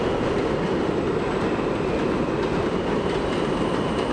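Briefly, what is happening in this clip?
R32 subway cars running on elevated steel track: a steady, loud rumble of wheels on rail, with clickety-clack over the joints and a faint wheel squeal now and then.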